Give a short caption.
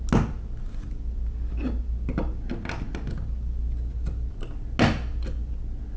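LEGO plastic bricks being handled and snapped together: irregular sharp plastic clicks, with several louder snaps among many light ticks.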